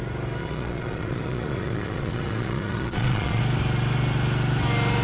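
Engines of a ready-mix concrete truck and a Whiteman power buggy running steadily while wet concrete slides down the truck's chute into the buggy's hopper. About three seconds in, the engine noise steps up louder and stays there.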